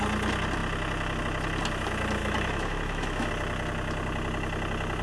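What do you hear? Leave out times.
John Deere compact tractor's diesel engine running steadily while its backhoe digs and swings, the engine note holding even, with a slightly higher hum that swells briefly a few times as the arm moves.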